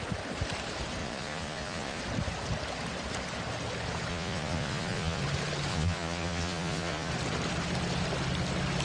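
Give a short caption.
River water pouring over a low stone weir, a steady rush of white water.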